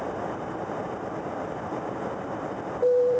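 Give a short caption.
Steady noise of jet engines and rushing air inside an airliner cabin during the climb after takeoff.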